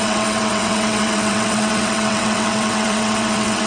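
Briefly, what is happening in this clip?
Hamilton Beach centrifugal juicer running.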